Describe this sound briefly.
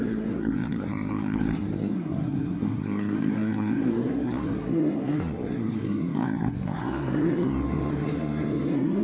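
Dirt bike engine running under way, its revs rising and falling over and over with the throttle and gear changes.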